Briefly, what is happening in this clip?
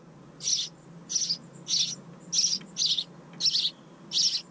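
House wrens chirping.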